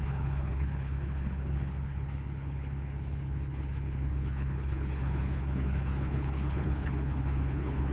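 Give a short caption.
Komatsu D20P-7 crawler dozer's diesel engine running steadily as the machine drives across gravel.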